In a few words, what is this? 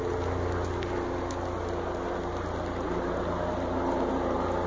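helicopter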